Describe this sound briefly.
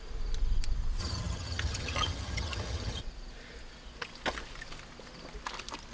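A hand sloshing and groping through muddy water in a flooded privy pit.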